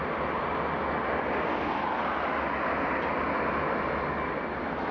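Steady engine drone that holds level, with a low rumble beneath.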